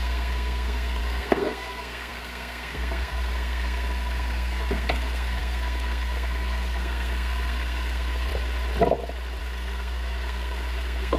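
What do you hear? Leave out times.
A steady low hum, with a handful of light, scattered clicks and knocks as metal tongs handle squid on an electric grill pan and plate.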